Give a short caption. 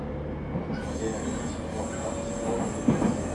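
Running sound heard inside the motor car of a JR East 209 series 0 EMU: wheel-and-rail noise with scattered rail-joint clicks.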